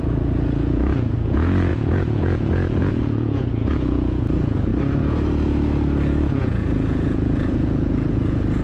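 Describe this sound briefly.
Dirt bike engine running while riding, its pitch rising and falling with the throttle, with a few knocks along the way.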